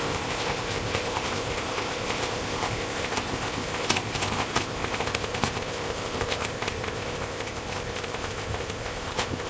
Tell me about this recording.
rain from a 6th story window of hotel city, courtyard side